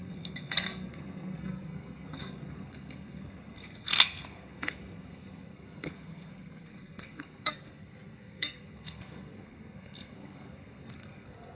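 Scattered clinks of a metal utensil against kitchenware, about a dozen at uneven intervals, the loudest about four seconds in. A low steady hum underneath fades out over the first half.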